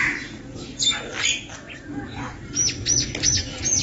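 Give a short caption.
A small bird chirping: a few short high notes.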